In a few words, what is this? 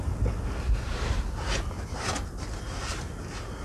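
aerosol spray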